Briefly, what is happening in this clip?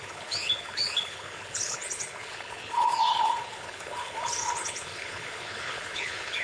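White-browed scimitar babbler singing.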